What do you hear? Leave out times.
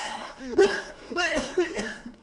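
A person's voice making wordless sounds that waver in pitch.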